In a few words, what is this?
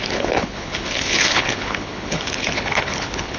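book pages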